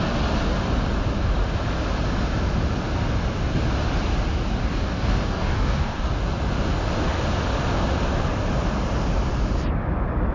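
Athirappilly Falls, a large waterfall in heavy flow, making a loud, steady rush of falling water.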